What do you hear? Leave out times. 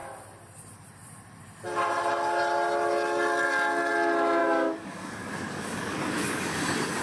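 Freight diesel locomotives sounding their air horn for a grade crossing.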